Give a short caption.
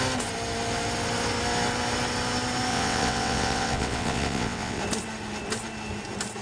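Caterham Seven racing car's Cosworth 2.4-litre four-cylinder engine heard from the cockpit, revs climbing hard through the gears and dropping back at each upshift.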